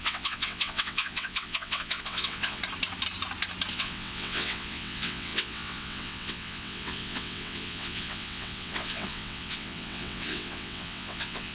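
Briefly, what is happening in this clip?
Flat dough wrap frying on a hot iron griddle (tawa): a steady sizzle.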